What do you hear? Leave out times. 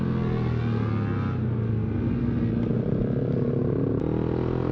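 A small underbone motorcycle's engine heard from the rider's seat while riding, its pitch rising and falling with the throttle.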